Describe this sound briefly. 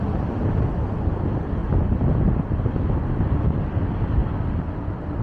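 Car driving on city roads.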